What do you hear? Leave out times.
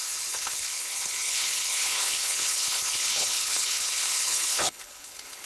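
Potatoes, veggie dog slices and tomato sizzling in oil in a skillet while being stirred with a wooden spoon.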